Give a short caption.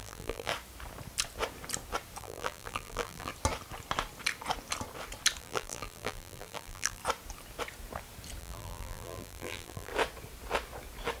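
Chewing and crunching of raw young radish greens (yeolmu) in bibimbap: a steady run of crisp, crackly bites from stems that are raw and not wilted.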